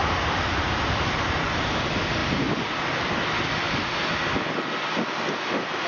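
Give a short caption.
Airbus A330 jet engines running at taxi power as the airliner moves away, a loud, steady rushing noise.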